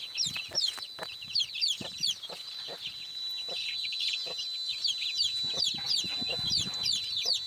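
A brood of day-old chicks peeping in a continuous stream of short, high, falling chirps, several a second, with a broody hen clucking low among them.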